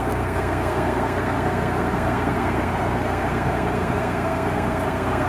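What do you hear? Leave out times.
1990 Nissan 300ZX Twin Turbo's VG30DETT twin-turbo V6 idling steadily.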